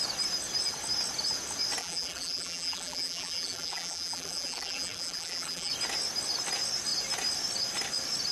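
Insects trilling steadily in the grass, a high, rapidly pulsing chirr with about four pulses a second, with faint short calls now and then underneath.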